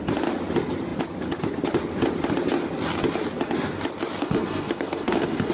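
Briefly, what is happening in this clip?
Fireworks display going off in quick succession.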